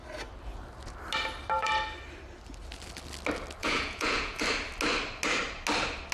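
Two ringing metal knocks, then a steady run of hammer blows on steel at about three a second. A lever bar is being driven in behind a CV joint cup to pry it out of a Ford Transit Connect's gearbox.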